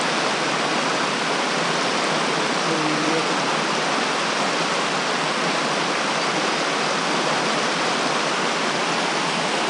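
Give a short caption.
Steady rush of a mountain creek's flowing water.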